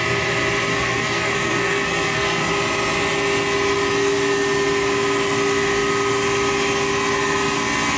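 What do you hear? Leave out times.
Loud, steady machinery noise of a cruise ship's engine room: running engines, pumps and motors, heard as several steady hums and whines over a dense, even noise that does not change.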